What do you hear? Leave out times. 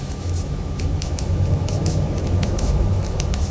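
Small leather swatch coated with two layers of BLK 3.0 acrylic paint being bent and squeezed between fingers, giving faint, irregular scratchy crackles and ticks. The paint film is noticeably less flexible than leather paint.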